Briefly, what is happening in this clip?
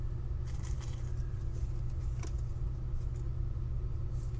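Trading cards handled and slid against one another in short, soft rustles.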